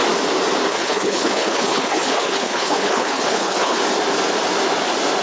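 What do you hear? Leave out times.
Mountain waterfall pouring over rock: a steady, even rush of falling water.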